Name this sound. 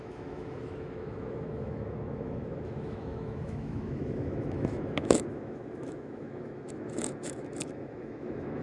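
urban ambience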